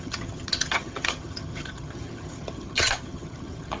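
A series of light, irregular clicks and taps from handling small equipment, with a quick cluster about half a second in and a longer run of clicks about three seconds in.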